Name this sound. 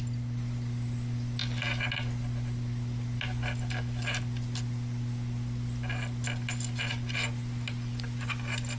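clicks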